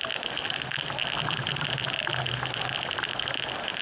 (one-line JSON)
{"title": "Pilveliai, Lithuania, toadpoles feeding", "date": "2021-06-05 17:25:00", "description": "Hydrophone in the pond with toadpoles", "latitude": "55.58", "longitude": "25.59", "altitude": "132", "timezone": "Europe/Vilnius"}